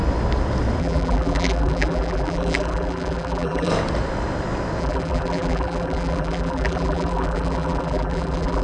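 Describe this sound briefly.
Steady rumble of road traffic passing on a nearby highway, with a few faint short ticks over it.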